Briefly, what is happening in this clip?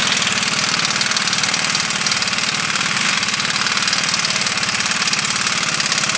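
Pneumatic (air) wrench running on the bottom bolts of a snowplow mounting bracket, drawing the kit up tight. It fires in a few short bursts.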